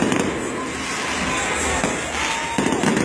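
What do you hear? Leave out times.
Stadium fireworks display going off.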